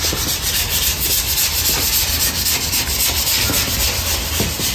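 Hand sanding block being worked back and forth over a truck hood during bodywork, an even run of rasping strokes with sandpaper on the panel.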